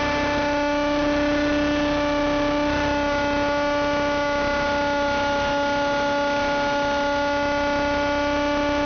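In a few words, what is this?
RC helicopter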